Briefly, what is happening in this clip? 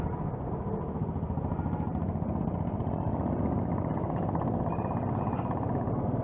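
Royal Enfield single-cylinder motorcycle running at road speed, heard from the rider's mounted camera: a steady engine drone mixed with heavy wind rush on the microphone.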